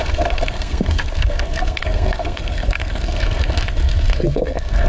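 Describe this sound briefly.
Underwater water noise picked up by a camera submerged over a coral reef: a steady low rumble of moving water with many faint scattered clicks.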